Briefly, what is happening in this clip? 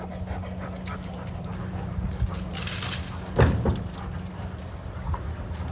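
Dogs panting and whimpering with excitement around a stock tank of water.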